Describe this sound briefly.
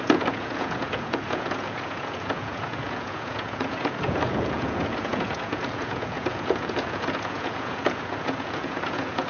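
Heavy rain pattering on window glass, steady throughout, with individual drops ticking sharply here and there.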